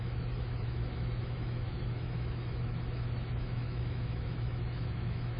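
A steady, unchanging mechanical hum: one constant low tone with an even noise over it.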